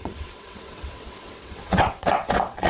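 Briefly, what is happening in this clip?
Kitchen knife chopping a white onion on a wooden cutting board.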